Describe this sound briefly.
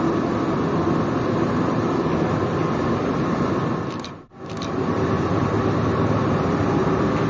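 A steady mechanical drone of machinery runs throughout.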